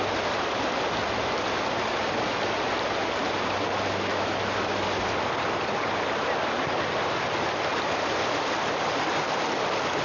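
Flood-swollen West River rushing steadily, running high with a water release from the dam.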